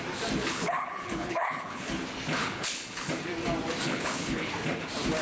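Large twin-cylinder stationary engine running at an even, slow beat of about two to three strokes a second. About half a second in, a brief high, wavering sound rises above the beat.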